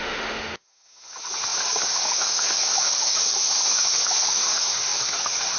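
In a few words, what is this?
stream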